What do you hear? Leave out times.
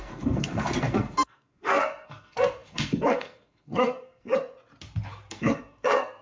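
A dog splashing in bathwater gives a dense, rushing water noise.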